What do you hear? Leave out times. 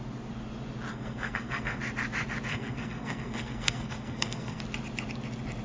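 Table knife sawing through a deep-fried pork chimichanga.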